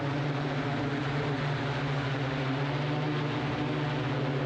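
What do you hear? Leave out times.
Propellers of a large multirotor flying-car prototype hovering, a loud steady drone with a strong low hum.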